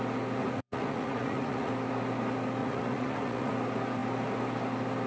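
Steady electrical or mechanical hum with a low drone and a hiss over it; the sound drops out completely for an instant about half a second in.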